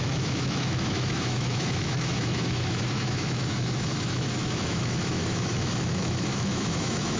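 Modified pulling tractor's gas-turbine engine (an Isotov helicopter turboshaft) running at full power as it drags the weight sled, a steady jet-like whine with a high thin whistle over it.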